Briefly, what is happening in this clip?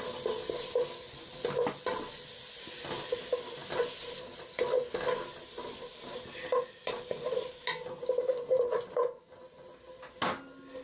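Beef sizzling as it is stir-fried in a pot of sesame oil and red pepper, with a spoon or spatula scraping and clicking against the pot.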